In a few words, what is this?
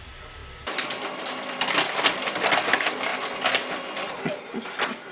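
printer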